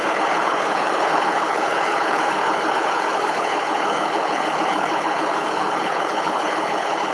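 Steady, even hum of distant road traffic, with two brief high-pitched sounds near the end.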